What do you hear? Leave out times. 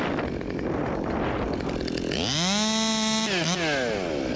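Two-stroke top-handle chainsaw cutting birch limbs.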